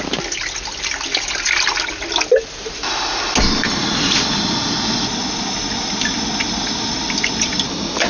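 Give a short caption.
Pots, dishes and utensils clinking and clattering in short irregular knocks during cooking prep.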